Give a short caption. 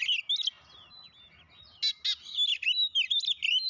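Oriental magpie-robin singing.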